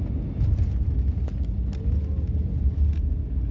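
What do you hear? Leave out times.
Cabin noise of an Airbus A320-family airliner rolling on the ground after landing.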